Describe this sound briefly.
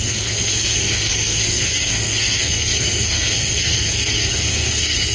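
Summer insect chorus: a steady high-pitched trilling with a faster rhythmic pulsing layer above it.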